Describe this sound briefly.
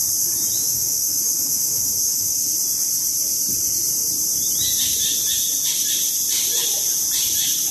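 Steady high-pitched insect chorus drones without a break. A bird calls over it.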